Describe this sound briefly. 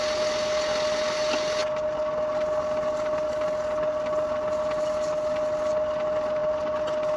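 Old metal lathe running steadily with a constant whine, turning a bronze workpiece.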